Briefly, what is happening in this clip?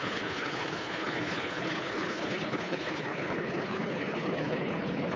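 Jet engines of a nine-plane Frecce Tricolore formation of Aermacchi MB-339 PAN trainers flying past, a loud, steady roar.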